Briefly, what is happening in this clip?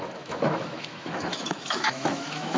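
Pak-Mor rear-loader recycling truck running its hydraulics.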